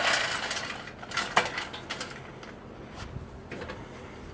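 Hot lump charcoal poured into a metal wire basket, the pieces clattering and clinking against the metal and each other. The clatter is loudest at the start, thins out over the first second or two, and ends in a few scattered clinks.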